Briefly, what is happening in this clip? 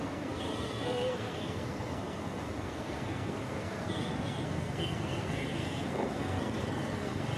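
Steady road and traffic noise heard from a moving scooter in dense city traffic.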